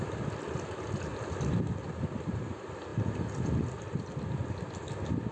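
Water pouring in a steady stream from a plastic bottle into a plastic container, with an uneven low gurgling.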